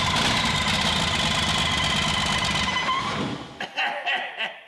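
5.9 Cummins 12-valve diesel running on its first start, with the steady whine of its vacuum pump over it. About three and a half seconds in the engine is shut off and winds down to a stop, leaving a few short sounds near the end.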